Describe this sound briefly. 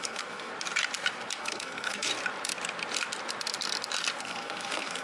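Hard plastic parts of a Robots in Disguise Optimus Prime toy being handled and pressed together: irregular clicks and rattles as the figure's leg is fitted and locked into its boot piece.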